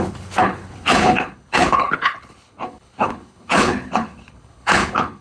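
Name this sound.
hammer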